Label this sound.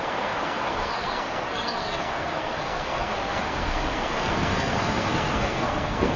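waves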